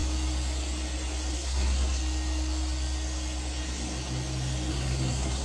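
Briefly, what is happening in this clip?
Dual-action random orbital polisher with a yellow foam pad running steadily on black car paint, polishing out holograms.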